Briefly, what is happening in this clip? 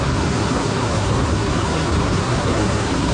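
Steady rushing of flowing water in an irrigation ditch: an even hiss that holds level throughout.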